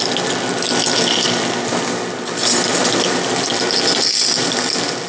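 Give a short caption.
Crunching of raw cabbage-and-apple coleslaw being chewed, in irregular crisp bursts.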